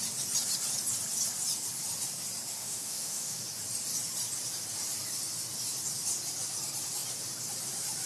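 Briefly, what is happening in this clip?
A roosting colony of bats squeaking continuously: a dense, high-pitched chatter of many short calls overlapping at once.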